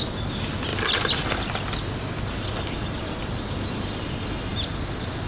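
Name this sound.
ambient noise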